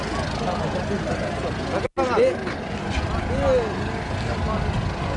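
Indistinct voices over a steady low rumble. The sound cuts out for an instant about two seconds in, at an edit.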